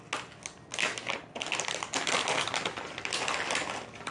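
A crinkly cat-treat packet being handled: a few sharp clicks, then a couple of seconds of dense rustling and crinkling.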